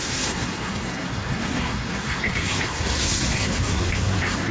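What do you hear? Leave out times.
Canada goose goslings peeping.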